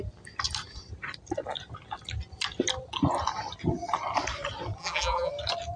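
Close-miked chewing of paratha and chicken curry: irregular wet mouth sounds with many short clicks.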